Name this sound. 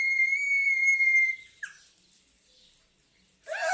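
human squeal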